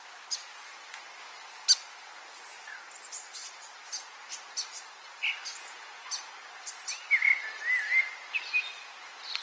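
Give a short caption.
Wild songbirds calling in the background.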